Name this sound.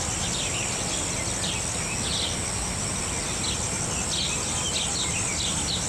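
birds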